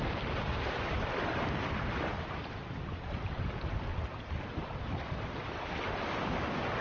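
Wind buffeting the microphone in uneven gusts, over the steady wash of sea surf on a stony shore, swelling about half a second in and again near the end.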